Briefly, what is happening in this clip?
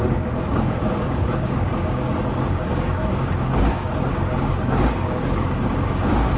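Case IH tractor's diesel engine idling steadily, heard close to its upright exhaust stack.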